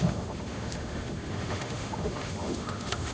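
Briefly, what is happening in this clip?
Water lapping and splashing against the hull of a small fishing boat as a large ray is held at the surface beside it, with scattered short splashes and knocks.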